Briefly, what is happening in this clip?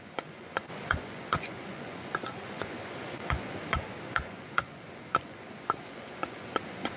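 Steady rushing of a river's flowing water. After a sudden break, a series of about fifteen sharp knocks, some with a brief ring, come at uneven intervals over a quieter rush of water.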